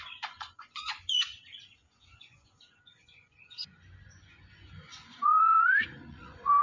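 Indian ringneck parrots chattering with short chirps and squeaks, then two loud rising whistles about a second apart near the end.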